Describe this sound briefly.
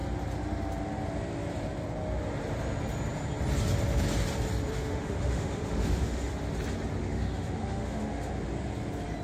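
Scania Omnicity bus on a Scania L94 chassis heard from inside the passenger saloon while under way.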